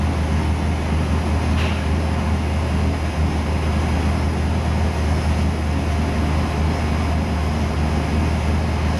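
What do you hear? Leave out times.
A 427 cubic inch LS V8 race engine running at a steady speed on the engine dyno: a deep, even drone with no change in pitch.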